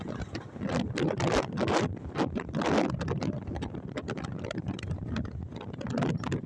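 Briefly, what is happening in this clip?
Passenger train running, heard through an open carriage window: a loud, steady rumble with wind buffeting the microphone and frequent sharp knocks of track clatter.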